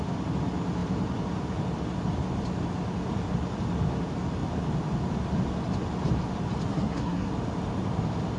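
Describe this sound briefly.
Semi truck's diesel engine and tyre noise heard inside the cab while cruising at highway speed: a steady, loud low drone.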